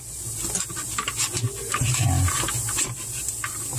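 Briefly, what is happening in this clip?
Irregular clicks and rustles of plastic parts and wiring being pushed back into place by hand around a no-frost refrigerator's evaporator coil, over a steady high hiss.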